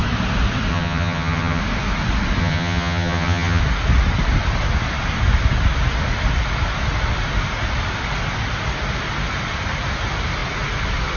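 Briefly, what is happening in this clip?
Floodwater rushing down a metro station's stairways and escalators: a steady, loud rush of water.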